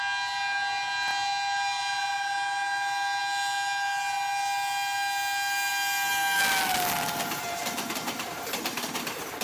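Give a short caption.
Alco diesel locomotive's horn sounding one long, continuous blast as the express approaches at full speed.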